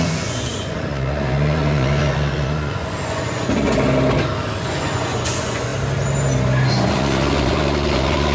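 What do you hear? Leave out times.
Cummins ISX six-cylinder diesel in an International ProStar truck running under load.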